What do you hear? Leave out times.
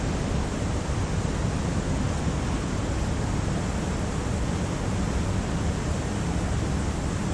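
Fast-flowing trout stream rushing over rocks and riffles: a steady, unbroken wash of moving water.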